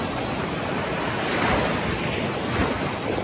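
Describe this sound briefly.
Small ocean waves breaking and washing up a sandy beach.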